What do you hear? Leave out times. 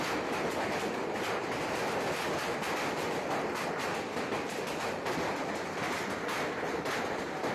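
Heavy hailstorm: a dense, loud, continuous clatter of hailstones pelting roofing and the ground.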